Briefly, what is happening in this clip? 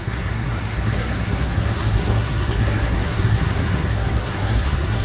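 Steady low roar of a glassblowing studio's furnace burners and ventilation fans.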